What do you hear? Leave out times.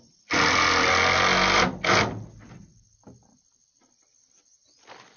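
Cordless drill-driving a screw into a wooden wall board.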